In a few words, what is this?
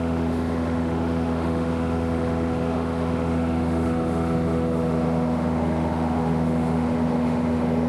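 airplane engine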